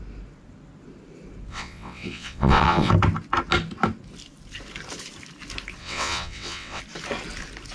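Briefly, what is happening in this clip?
Gloved hands rubbing barbecue sauce and seasoning into a whole raw duck: wet squishing and crackling of the gloves.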